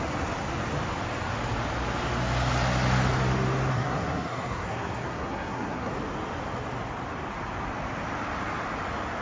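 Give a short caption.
Steady city road traffic of cars and motor scooters moving through an intersection.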